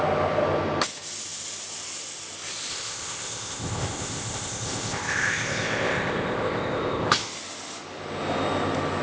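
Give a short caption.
PCS BT40 CNC drilling head (8 hp, 3000 rpm spindle) on a plasma cutting table drilling a series of holes in steel plate.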